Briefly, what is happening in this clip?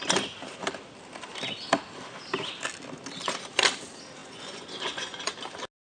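Pipe wrenches tightening a threaded joint on a 1 1/4 inch steel well pipe, making irregular metal clicks and scrapes as the jaws bite and are reset on the pipe.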